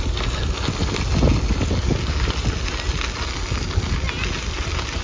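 Bicycle tyres crackling over a fine-gravel path while riding, with wind rumbling on the microphone.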